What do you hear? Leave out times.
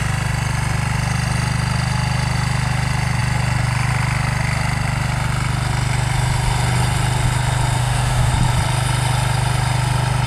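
Lawn tractor engine running steadily while it drives a front-mounted snowblower, a constant low hum heard from a distance.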